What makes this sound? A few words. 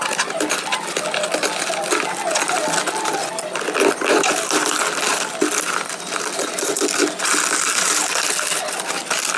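parcel wrapping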